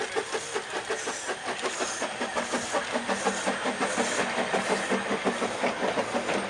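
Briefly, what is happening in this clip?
Narrow-gauge steam tank locomotive Diana working a train up the line, its exhaust beating steadily and growing louder as it approaches.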